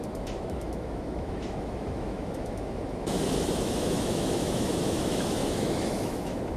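Water rushing over a concrete dam spillway, a steady rushing noise that gets suddenly louder and brighter about three seconds in.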